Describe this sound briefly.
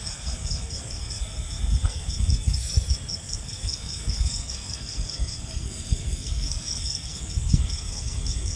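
Steady, fast, high-pitched chirring of night insects.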